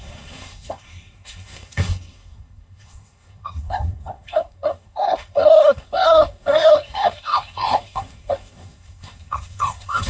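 Four-week-old Black and Tan Coonhound puppy whining: a run of short cries, each falling in pitch, about two a second, starting about three and a half seconds in.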